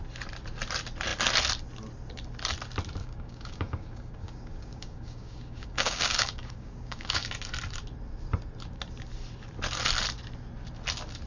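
Foil wrappers of 2019 Donruss baseball card packs being torn open and crinkled by hand, in several short bursts.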